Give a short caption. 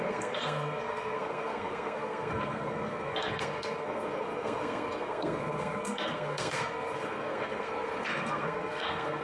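Metal slotting on a FUS22 milling machine, cutting a keyway in a motor shaft: a steady machine hum with irregular sharp metallic clicks and short scrapes from the cutting strokes.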